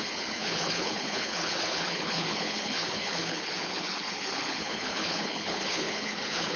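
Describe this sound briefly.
Electric diamond core drill boring through a reinforced concrete (RCC) wall: the motor runs steadily under load with a high whine that wavers slightly in pitch, over a dense grinding noise of the bit cutting concrete.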